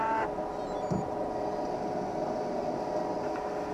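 Optical lens edger at the end of its cycle. A held whine from its slowed motor cuts off about half a second in, leaving the machine's steady hum with a few fixed tones. A single soft knock comes about a second in.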